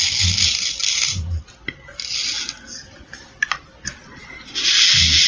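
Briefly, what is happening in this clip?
Small resin diamond-painting drills pouring and rattling in a plastic tray.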